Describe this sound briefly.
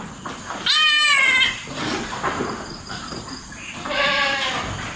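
A goat doe in difficult labour (dystocia) bleating while she is assisted by hand.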